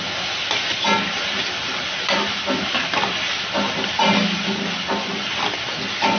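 Thin plastic food bags rustling and crinkling as they are handled and opened over a plastic cup, with scattered small clicks and taps throughout.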